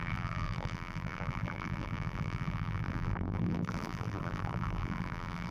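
Motorcycle engine running at low speed, a quick, even putter of firing strokes, with a brief louder bump about three seconds in.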